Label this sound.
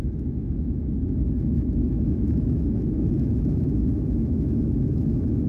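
jet engine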